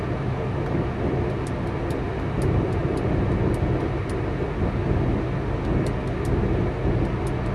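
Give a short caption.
Diesel semi-truck engine idling steadily, heard from inside the cab.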